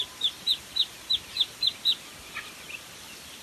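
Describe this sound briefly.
Flock of young ducks and ducklings peeping, faint, with short high peeps coming in quick runs again and again.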